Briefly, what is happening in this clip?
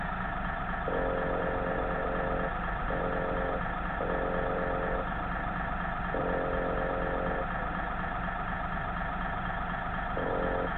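Simulated diesel engine sound from a remote-controlled model Scania truck's onboard sound module, idling steadily, with a lower tone cutting in and out in short stretches.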